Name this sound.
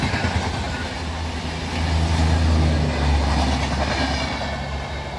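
passenger train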